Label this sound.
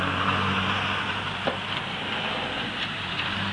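vehicle engine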